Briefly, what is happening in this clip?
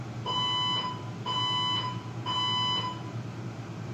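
Fire alarm sounding the three-beep evacuation pattern.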